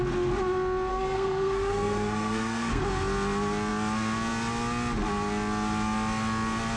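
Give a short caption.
Holden Commodore race car's V8 engine at racing speed, heard from inside the stripped cabin. The pitch climbs through each gear and drops sharply at every quick upshift.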